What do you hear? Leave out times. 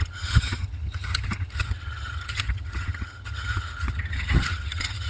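Wind buffeting a moving camera's microphone, an uneven rumble, with irregular knocks and rubbing from the camera being jostled, over a steady high whine.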